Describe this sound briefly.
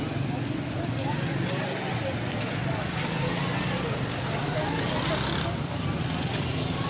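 Busy street-market ambience: many people talking at once, with motorcycle engines running as bikes pass through the crowd.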